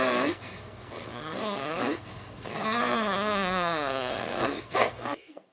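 A newborn baby makes a few drawn-out, wavering squeaks and grunts in its sleep, the longest lasting about a second and a half. The sound cuts off suddenly near the end.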